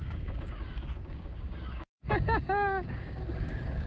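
Steady low wind-and-water noise on a small boat at sea, broken by a sudden cut about halfway through. After the cut a person's drawn-out voice sounds twice, falling in pitch, with no clear words.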